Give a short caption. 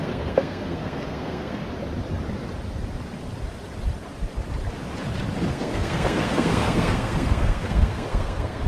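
Sea swell washing and breaking against shoreline rocks, rising and falling.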